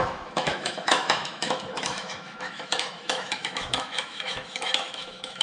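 Metal utensils clinking and scraping against a ceramic bowl as two children stir eggs, in rapid, irregular clicks, several a second. The eggs had partly frozen in the fridge.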